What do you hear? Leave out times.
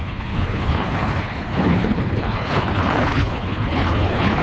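Loud wind rushing and buffeting over the microphone of a skier's camera at speed, over the hiss and scrape of skis on groomed snow.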